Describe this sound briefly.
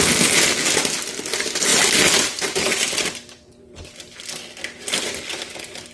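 Plastic bread bag crinkling and rustling in irregular bursts as it is opened and slices of bread are pulled out.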